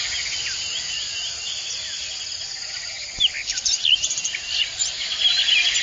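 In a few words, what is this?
birds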